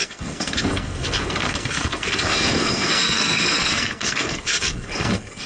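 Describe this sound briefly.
Sailboat deck winch ratcheting with fast clicking as a sheet is hauled in around it during a tack, over a loud low rush.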